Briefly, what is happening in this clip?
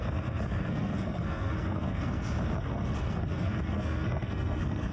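BMW G310 R's single-cylinder engine running at highway cruising speed, heard from on the bike, its note creeping slowly up in pitch. It sits under a steady rush of wind and road noise.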